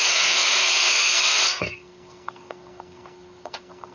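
Heat gun blowing hot air on the GoPro Hero 8 to soften the old lens adhesive, switched off about two seconds in and winding down quickly. After that come a few faint small clicks of tweezers picking at the adhesive, over a faint steady hum.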